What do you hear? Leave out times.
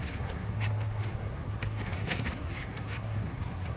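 Scissors cutting through a thin cardstock template: a scatter of faint, irregular snips and crunches.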